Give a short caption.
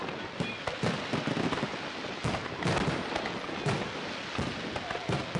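Fireworks display: shells bursting in a rapid, irregular stream of loud bangs over continuous crackling.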